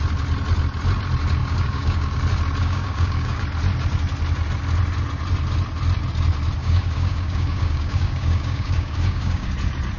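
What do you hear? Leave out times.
A 1963 Mercedes-Benz 220SEb's fuel-injected straight-six idling steadily, running rich and overfuelling.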